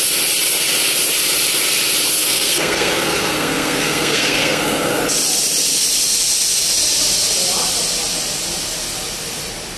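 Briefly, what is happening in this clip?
Compressed-air gravity-feed paint spray gun hissing steadily as it lays the final coat of paint onto a car's body panels.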